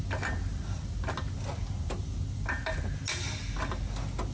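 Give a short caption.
Scattered metallic clicks and clinks of a long ratchet and 22 mm crow's foot spanner being fitted to and worked on an exhaust NOx sensor.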